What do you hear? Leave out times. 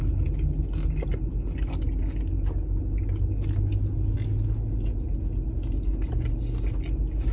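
A person biting into a burger and chewing it, with small wet mouth clicks throughout, over a steady low hum.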